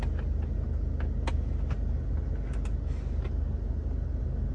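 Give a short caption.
Steady low rumble of a Toyota Hilux's 2.8-litre diesel engine running, heard inside the cabin, with scattered faint clicks.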